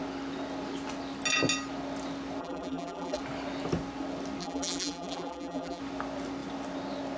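Snow crab legs being cracked and picked apart by hand: a few sharp snaps and clicks of shell, the loudest with a brief ringing clink about one and a half seconds in, along with wet squishing. A steady low hum runs underneath.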